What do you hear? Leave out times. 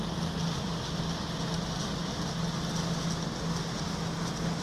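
Small cold milling machine (Wirtgen W 50) running steadily, its diesel engine and milling drum making a constant low hum over an even mechanical rumble.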